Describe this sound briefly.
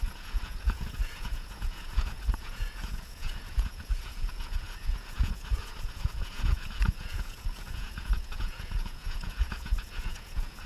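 Mountain bike rattling over rough trail, with frequent irregular knocks and thumps from the ground and bike.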